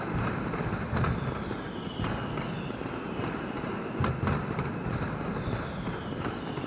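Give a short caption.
Pirotecnia Europlá mascletà in full swing: a dense, continuous barrage of firecracker bangs.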